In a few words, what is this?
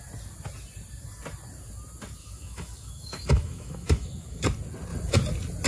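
knocking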